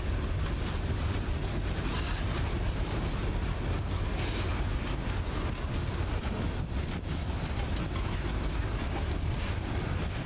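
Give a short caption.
Loaded coal hopper cars of a freight train rolling steadily past, the continuous noise of steel wheels on rail.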